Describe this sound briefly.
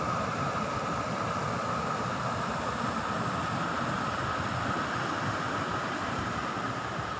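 Water pouring over a stone irrigation weir into a channel.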